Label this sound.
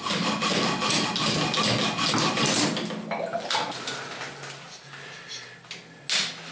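hacksaw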